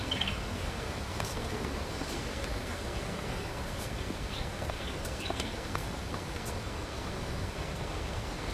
Rue Yves St Laurent, Marrakech, Morocco - Jardin Majorelle
Oiseaux dans le calme du jardin